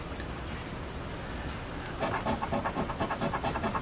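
A coin scratching the coating off a lottery scratch ticket: faint at first, then from about halfway in a run of rapid, even back-and-forth strokes.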